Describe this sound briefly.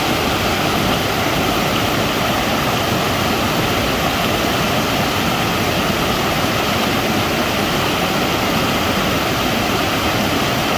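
Stream water rushing steadily over a small rocky cascade, an even, unbroken splashing.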